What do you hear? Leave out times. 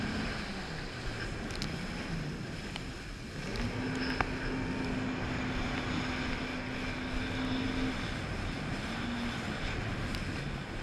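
Jet ski engine running under way, its pitch rising and falling repeatedly as the throttle is opened and eased, with a few steadier stretches between.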